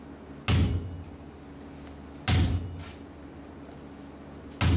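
A ball bounced on a stage floor three times, about two seconds apart, each bounce a single hollow thud with a fainter tap just after it.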